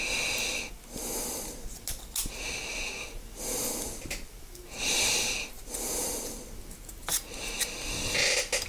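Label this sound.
breathing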